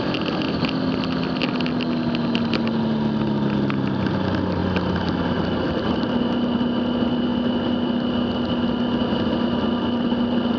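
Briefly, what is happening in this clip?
Motorcycle engine running under way, with steady wind and road noise.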